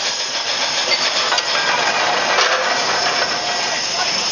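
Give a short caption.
Heritage steam shovel at work.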